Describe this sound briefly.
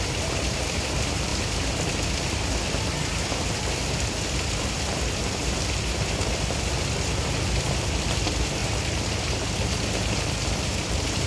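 Steady heavy rain falling on a wet paved road and pavement, an even hiss.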